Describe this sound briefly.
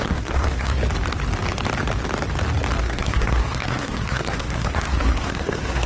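Heavy rain falling steadily, with many individual drops striking close by in sharp ticks over a low rumble.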